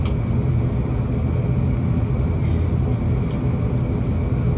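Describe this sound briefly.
Turboprop engines and propellers of an ATR 72-600 droning steadily while the aircraft taxis, heard inside the passenger cabin: a low propeller hum with a steady high whine above it.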